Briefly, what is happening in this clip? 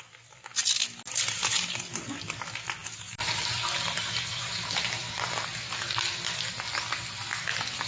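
Pandan leaves rustling and scissors snipping through them, a series of sharp clicks and rustles.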